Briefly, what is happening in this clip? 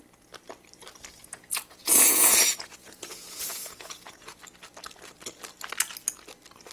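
Close-miked eating of spicy stir-fried octopus.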